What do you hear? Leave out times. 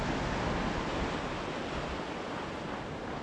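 Shallow surf breaking and washing in, mixed with wind rushing across the microphone.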